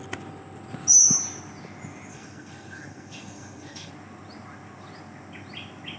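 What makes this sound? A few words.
parrot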